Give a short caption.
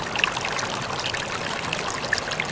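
Steady sound of running water, like a flowing stream, with fine splashy crackles throughout.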